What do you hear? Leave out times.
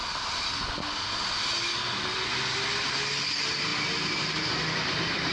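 Double-deck electric suburban train running along the platform toward and past the listener.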